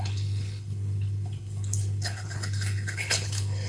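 Hands and a knife working a skinned rabbit carcass: short scraping, tearing and clicking sounds, bunched together about two to three and a half seconds in, over a steady low hum.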